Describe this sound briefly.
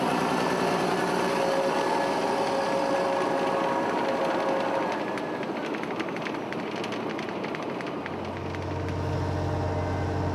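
A tractor engine and a Shelbourne Powermix Pro-Express diet feeder running steadily while the feeder's conveyor unloads mixed feed.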